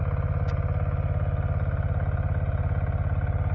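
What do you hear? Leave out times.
Walk-behind tractor's engine running steadily.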